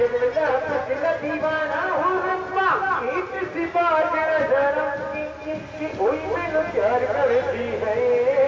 Rishikesh, India, North Indian Wedding
late afternoon, from the Nepali Restaurant rooftop
Uttarakhand, India